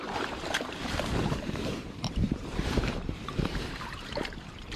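Shallow seawater sloshing and splashing as a large stone is lifted and turned over in a rock pool by hand, with a few sharp clicks of stone and shingle knocking.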